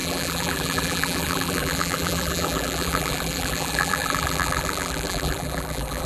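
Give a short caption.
Cat C7.1 diesel engine of a Cat 330 excavator idling steadily, heard up close through the open engine compartment.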